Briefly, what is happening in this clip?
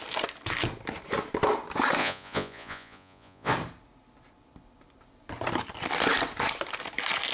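Plastic wrappers on trading-card boxes being torn open and crinkled by hand, in irregular bursts.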